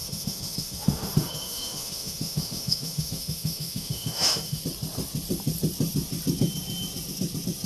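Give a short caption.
Sandpaper rubbed by hand over a cured gelcoat surface in quick, even back-and-forth strokes: fine-grit (2000) finish sanding of a gelcoat repair.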